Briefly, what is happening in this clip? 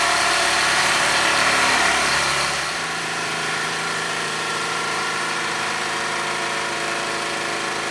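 Wilesco D20 model steam engine running fast under live steam, a steady mechanical beat over a hiss of steam.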